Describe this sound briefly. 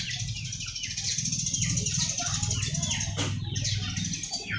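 A busy chorus of small birds chirping and calling, many short falling chirps overlapping without pause, over a low steady hum.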